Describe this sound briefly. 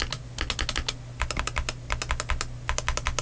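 Fast, continuous typing on a WhiteFox Eclipse aluminium high-profile mechanical keyboard with Moondrop Tessence tactile switches and Ghost Judges Bow keycaps, its keystrokes clacking in a dense stream.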